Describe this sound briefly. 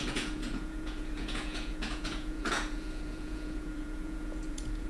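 Computer keyboard keys clicking sporadically and faintly as shortcuts are pressed.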